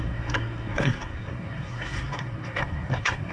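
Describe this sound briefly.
Plastic steering-column cover being pulled off a Canter truck's column.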